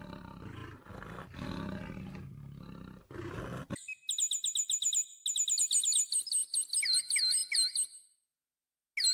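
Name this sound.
animal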